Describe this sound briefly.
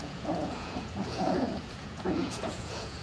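Young Cavoodle puppies making short whines and whimpers.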